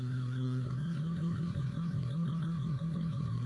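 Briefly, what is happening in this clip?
Big-turbo Mitsubishi Lancer Evo with a side-exit exhaust, running on its first start-up and not yet mapped.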